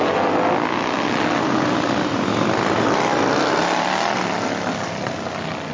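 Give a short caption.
Several Harley-style cruiser motorcycles riding off one after another, engines running and revving as each pulls away.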